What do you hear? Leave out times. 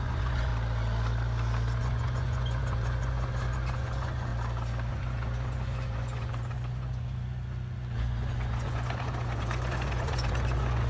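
Komatsu D20A small crawler bulldozer's diesel engine running steadily with a deep hum and a light rattle from the machine.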